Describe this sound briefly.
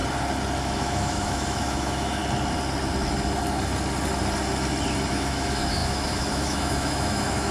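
Kubota M6040SU tractor's four-cylinder diesel engine running steadily as it pulls a cultivator through paddy mud, heard from a distance and growing slowly louder as the tractor comes closer.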